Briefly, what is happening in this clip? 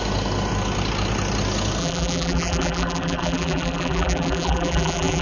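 Heavy truck and tractor diesel engines running steadily at low revs, a continuous low drone.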